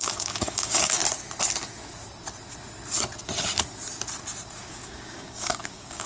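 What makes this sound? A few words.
foil wrapper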